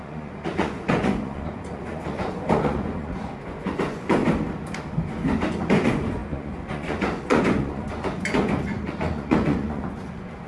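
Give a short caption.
HB-E300 series hybrid diesel-electric railcar running at speed, heard from inside the passenger cabin.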